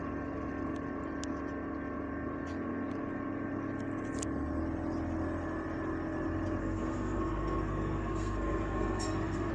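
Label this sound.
bus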